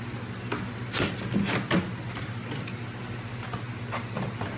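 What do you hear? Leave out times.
A cardboard box being opened by hand: a string of sharp cardboard crackles and scrapes as the lid flaps are pulled.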